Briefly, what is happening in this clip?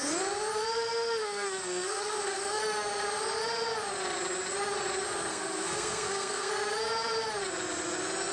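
Quadcopter's T-Motor MN2206 brushless motors spinning 5-inch DAL 5045 bullnose props, whining on board. The pitch wavers up and down with the throttle.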